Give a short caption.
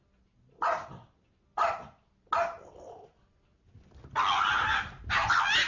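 Small dog barking.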